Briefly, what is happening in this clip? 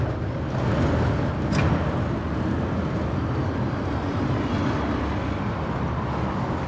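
City street traffic heard from a bicycle: motor vehicles running and passing, with scattered clicks.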